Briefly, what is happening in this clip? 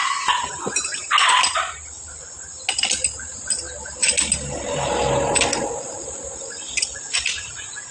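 Several short chicken calls, mixed with scattered sharp metallic clinks and knocks as a steel screw shaft is handled and set up in a lathe chuck.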